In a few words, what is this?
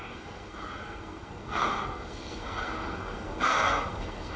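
breathing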